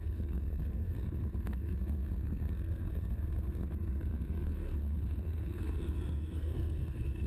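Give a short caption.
Loud, steady wind rush buffeting a stem-mounted GoPro's microphone as a road bike descends at high speed.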